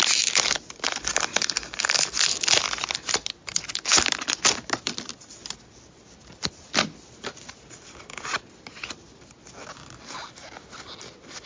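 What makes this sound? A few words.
booster pack wrapper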